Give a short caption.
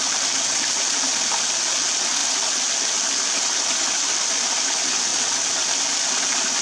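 Thin waterfall pouring off a rock overhang and splashing into a shallow pool: a steady, hissing splatter of falling water that does not change.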